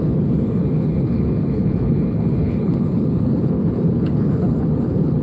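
Steady, deep cabin noise of a jet airliner in flight, engine and airflow noise heard from a window seat over the wing, during the descent for landing.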